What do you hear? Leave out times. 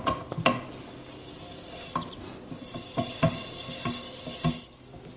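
Ratchet wrench and socket turning the new steel main screw into the milling vice, the ratchet clicking in short, irregular runs of sharp metallic clicks with brief pauses. The screw has to be wound in with the wrench because the new bush is a little tight on it.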